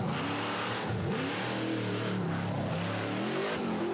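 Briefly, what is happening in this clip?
Rock bouncer buggy's engine revving hard as it climbs a steep dirt hill, its pitch rising and falling again and again as the throttle is worked.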